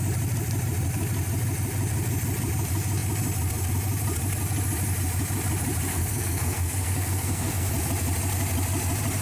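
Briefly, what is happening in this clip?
1964 Dodge Polara 500's V8 engine idling steadily.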